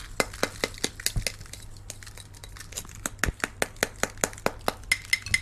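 Shell of a salt-roasted crab being broken apart, with a run of sharp crackles and snaps, several a second, and a few dull thuds.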